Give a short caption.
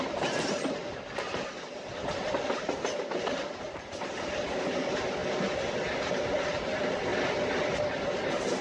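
SuperVia Série 500 electric multiple unit running at speed, heard from a window of the car: wheels rolling on the rails with scattered clicks over rail joints and a steady mid-pitched hum beneath.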